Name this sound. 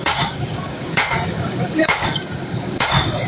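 hammer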